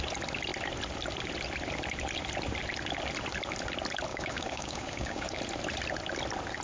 A small stream in the woods of Finland. Soft and gentle.